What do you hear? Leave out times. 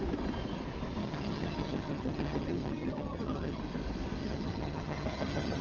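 Freight train of tank cars and gondolas rolling past close by: a steady rumble of wheels clicking over the rail joints, with a few brief squeals from the wheels.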